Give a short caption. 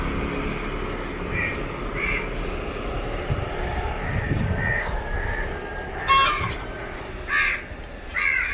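Motorbikes passing one after another along a road, each engine swelling and fading.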